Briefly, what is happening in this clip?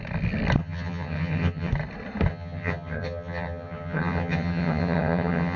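Mountain bike descending a dirt singletrack fast: wind buffeting the handlebar-mounted camera's microphone as a steady low rumble, with the knobby tyre rolling over dirt and many short knocks and rattles as the bike hits bumps.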